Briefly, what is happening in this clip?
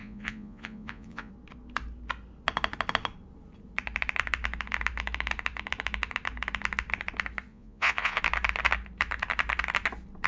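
Typing on an OwLabs Jelly Epoch mechanical keyboard with tactile Holy Boba switches, polycarbonate plate and MT3 PBT keycaps.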